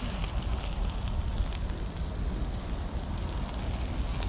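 Sausages sizzling on a charcoal grill: a steady hiss with scattered small crackles from the hot coals.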